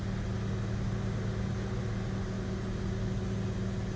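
Vehicle engine running steadily at a constant pace, a continuous low hum over road and wind noise, heard from on board.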